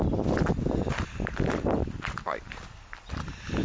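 Footsteps on a gravel path, a steady series of short crunching steps, with a single spoken word about two and a half seconds in.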